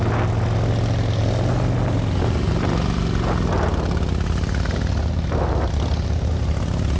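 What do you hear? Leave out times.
Harley-Davidson V-twin motorcycle engines running at low speed through tight, slow turns. The low rumble is steady, and the engine note rises and falls in places with the throttle.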